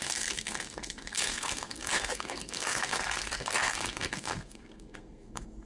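Foil wrapper of a Pokémon trading card booster pack crinkling and tearing as it is ripped open by hand, with several loud rips over about five seconds. After that the sound drops to a few faint ticks as the cards are pulled out and handled.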